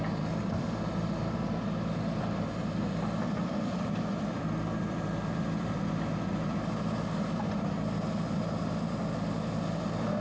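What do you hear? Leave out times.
JCB backhoe loader's diesel engine running steadily under load as the backhoe arm digs a trench.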